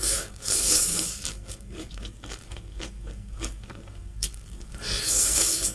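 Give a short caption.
Close-miked mouth sounds of a person eating chow mein noodles with vegetables.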